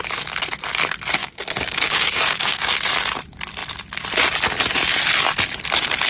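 Thin clear plastic bag crinkling as fingers pick at it and tear it open, in crackly handling bursts with a few short pauses. It is loudest in the last couple of seconds.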